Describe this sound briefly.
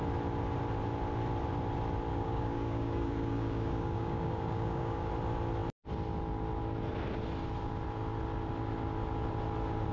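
Suzuki SV650X's 645 cc V-twin with a Scorpion aftermarket exhaust, running at a steady highway cruise with its pitch holding nearly constant, under heavy wind noise.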